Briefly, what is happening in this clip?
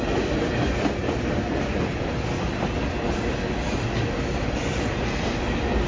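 Freight train cars rolling past on the track.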